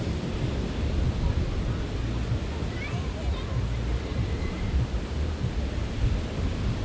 Necoclí, Antioquia, Colombia - Deriva sonora en las playas de Necoclí
A soundwalk around one of Necocli's beaches.
The record was taken during the month of December 2014 on a trip around the Urabá region, Colombia.
11 December 2014